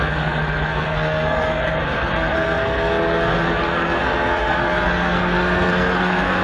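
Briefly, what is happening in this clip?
Honda Civic IV hatchback's four-cylinder engine pulling hard on track.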